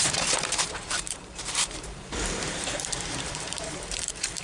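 Crinkling and crackling of a vinyl decal sheet and its backing paper being handled and peeled, with a quick run of sharp crackles in the first second, then softer rustling with a few clicks.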